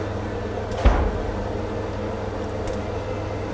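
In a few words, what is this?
cookware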